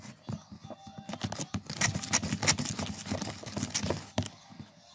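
A spoon stirring thick glue slime in a clear bowl as it is being activated: a dense run of irregular sticky clicks, busiest in the middle and thinning out near the end.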